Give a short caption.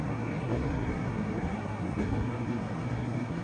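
Tosa Kuroshio Railway 8000-series diesel railcar running along the line, heard from on board.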